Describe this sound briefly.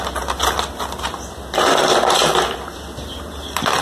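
Hands working chunky orchid potting substrate in around a seedling's roots in a clear plastic cup: irregular clicks and knocks of the pieces and the cup, with several louder rustling bursts as the mix is pressed down.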